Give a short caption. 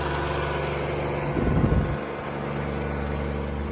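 Vanair I300 diesel power unit running steadily, driving the truck's hydraulic crane as it is operated.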